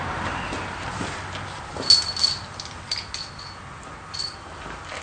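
Light metal-on-metal clinks of steel engine parts being handled during main bearing cap fitting: two ringing clinks about two seconds in, then a few fainter ones.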